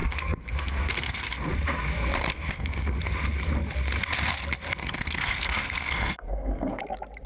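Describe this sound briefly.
Rushing, splashing water and buffeting against a GoPro mounted low on the tail of a surfing longboard, with a heavy low rumble.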